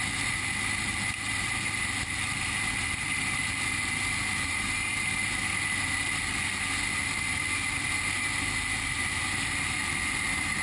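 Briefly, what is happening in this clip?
SeaRey amphibian's engine droning steadily with wind rush on the outside camera as the plane skims low over the water on approach to a water landing.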